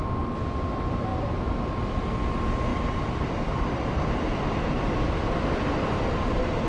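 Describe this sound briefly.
Shinkansen bullet train running into the station platform: a steady rumble with a faint, even whine over it.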